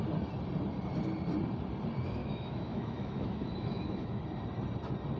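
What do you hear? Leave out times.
Passenger express train running on the rails, a dense steady rumble.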